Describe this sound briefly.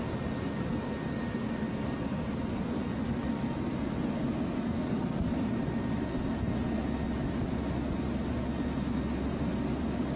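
Steady drone of the HC-130 tanker's four turboprop engines and rushing air, heard from aboard the aircraft.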